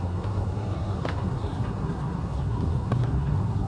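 Open-air background: a steady low hum that deepens with a second low tone about halfway through, with a light click about a second in and a few faint short chirps, likely birds.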